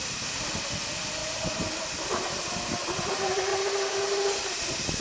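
Cardboard box rolling down a steel gravity roller conveyor: a rumbling clatter of rollers turning under it, with a humming note for a second or so midway.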